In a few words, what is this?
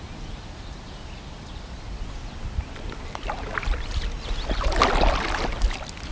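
kayak paddle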